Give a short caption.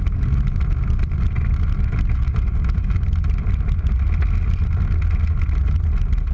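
Car engine running while driving, heard from inside the cabin as a steady heavy low rumble whose note rises and falls a little with the throttle.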